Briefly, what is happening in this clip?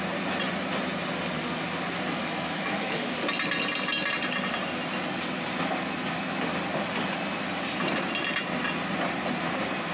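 Large XCMG XE700C hydraulic excavator working rock.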